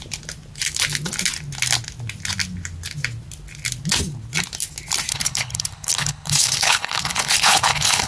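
Foil wrapper of a Pokémon TCG booster pack being torn open by hand, crinkling and tearing in short, irregular crackles that come thicker and louder over the last few seconds.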